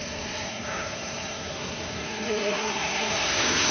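Blade 450 3D electric RC helicopter in flight: the steady whine of its motor and spinning rotor blades, growing louder near the end as it comes closer.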